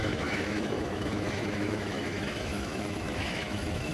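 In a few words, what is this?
helicopter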